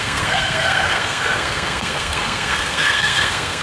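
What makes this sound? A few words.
rooster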